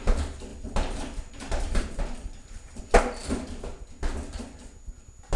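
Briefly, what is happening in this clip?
Boxing gloves punching a heavy bag in quick combinations.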